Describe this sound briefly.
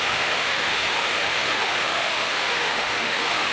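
HO-scale model container train, hauled by a model EH500 electric locomotive, rolling past on the layout's track: a steady rattling rush of wheels on rails with a faint low hum.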